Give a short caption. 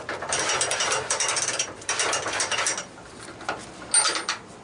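Black & Decker cordless drill running in reverse, turning a flatbed strap winch through an Allen key in its hole to roll the strap up, with rapid clicking from the winch's ratchet while it turns.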